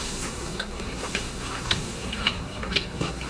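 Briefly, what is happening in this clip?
A person chewing a mouthful of food with the mouth closed: faint, irregular small clicks.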